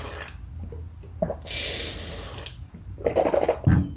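Drinking from a sports water bottle through its spout: breathy sipping and swallowing sounds, then a single sharp knock just before the end as the bottle is set down on a hard surface.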